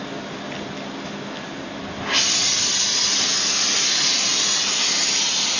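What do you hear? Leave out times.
Stick welding with a hardfacing electrode on a steel power-hammer die.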